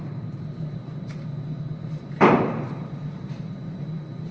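A single pistol shot about halfway through, sharp and loud, with a short echo off the walls of the indoor range.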